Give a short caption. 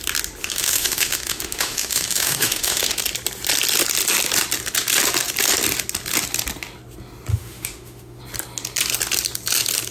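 Plastic wrapping on trading card boxes being handled by hand, crinkling and tearing in bursts with short pauses between them.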